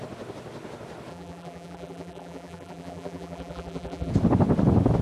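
Antique Emerson ceiling fan running, a rhythmic whir that gets much louder about three-quarters of the way through.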